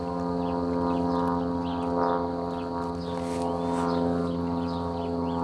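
Swarm of honeybees humming: a steady drone of several overlapping pitches, with short high chirps scattered over it.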